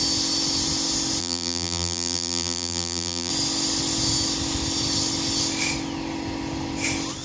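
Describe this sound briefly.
High-speed dental handpiece (dentist's drill) running with a steady high whine as it cuts into the upper teeth, preparing them for porcelain crowns, over a steady low hum.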